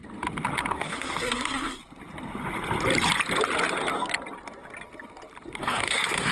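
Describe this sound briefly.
A scuba diver breathing through a regulator underwater.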